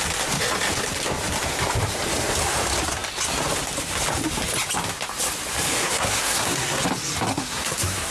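Rustling and bumping of clothing and tarpaulin against the hull as a person squeezes through a tight hatch close to the microphone, with many small irregular scrapes and knocks.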